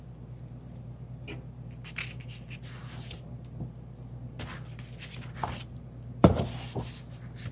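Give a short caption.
Sheets of cardstock and paper being handled and slid across a tabletop: soft rustles and scrapes.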